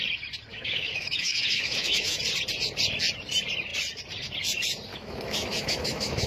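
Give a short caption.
A flock of budgerigars chattering and chirping without pause, many overlapping calls at once.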